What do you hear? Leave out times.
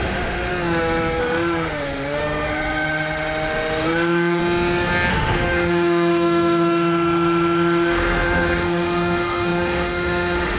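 Aerobird RC plane's electric motor and propeller, heard from a camera mounted in the plane, running with a steady whine.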